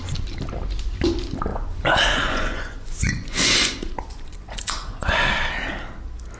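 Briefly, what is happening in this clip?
Close-up mouth sounds into a binaural microphone just after a drink of water: swallowing, lip smacks and wet clicks.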